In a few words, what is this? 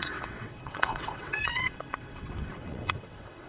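speed controller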